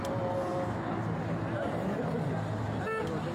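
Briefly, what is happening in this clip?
Car horns giving short toots as cars pass slowly.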